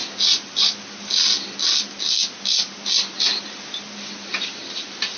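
Merkur 37C slant safety razor with a Treet carbon steel blade scraping over stubble in short, quick strokes, about two or three a second, on a touch-up pass over thinned lather. The strokes stop a little after halfway, leaving only a few faint ticks.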